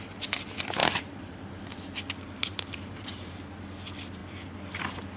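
Paper pages of a spiral-bound sketchbook being turned and handled: a few short rustles and crinkles, loudest about half a second in, with more near the middle and the end.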